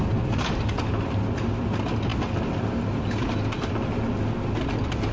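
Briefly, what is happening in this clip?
Plastic clicks as a toner cartridge is seated in a Canon laser printer.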